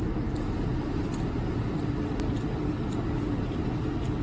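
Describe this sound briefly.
Steady low rumble of a car heard from inside the cabin, with a few faint ticks.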